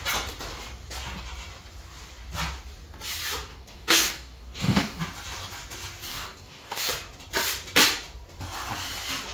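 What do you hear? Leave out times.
Metal putty knife spreading and scraping wet drywall plaster across a ceiling in short, irregular strokes, with a few pauses between groups of strokes.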